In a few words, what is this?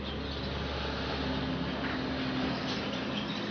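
engine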